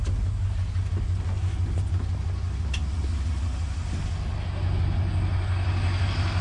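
1977 Chevrolet C10 pickup's small-block Chevy V8 idling steadily with a low rumble. A higher rushing noise grows louder about four seconds in.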